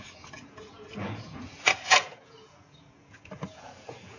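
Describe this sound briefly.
Clinks and knocks of a ceramic plate and a metal ladle against a large aluminium cooking pot as garlic and green chillies are tipped into the boiling broth and stirred.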